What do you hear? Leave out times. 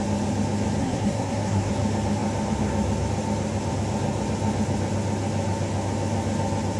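A steady machine hum with a low drone, unchanging throughout.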